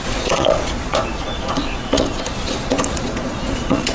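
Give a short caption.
Scattered light clicks and taps of a screwdriver and metal hose clamp being worked onto an air filter's intake adapter.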